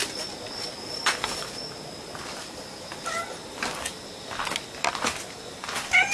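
A young cat meowing, two short calls: one about three seconds in and another near the end. Between them come several sharp clicks and knocks, the loudest about five seconds in.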